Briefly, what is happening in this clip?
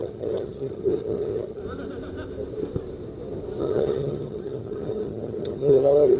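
Players' shouts and calls carrying across an outdoor football pitch.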